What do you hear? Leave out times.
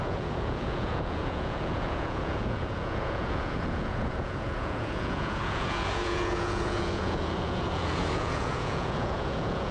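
Riding noise from a motor scooter at about 30 km/h in city traffic: steady wind rush on the microphone with engine and tyre noise underneath.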